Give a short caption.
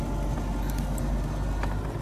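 An old car's engine and road rumble heard from inside the cabin while it drives.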